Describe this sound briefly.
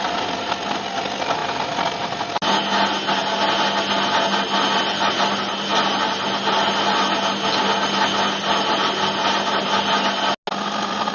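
CNC milling machine cutting a pocket in an aluminium plate with a small end mill.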